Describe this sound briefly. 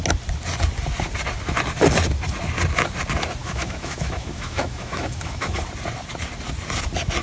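Hand screwdriver turning a small screw into a seat trim panel: faint scratchy clicks and handling noise.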